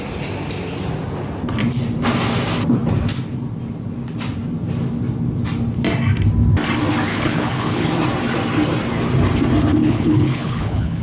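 Toilets flushing and water running in a public restroom, in several separate rushes of water noise.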